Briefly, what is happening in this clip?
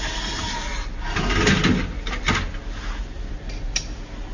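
Scattered clicks, knocks and rattling from handling a shop's cash register and its open coin drawer.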